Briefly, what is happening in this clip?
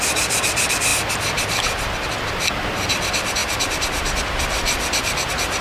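A small brush scrubbing a carbon steel knife blade coated with Nagura stone slurry in quick back-and-forth strokes, lifting surface rust off the steel.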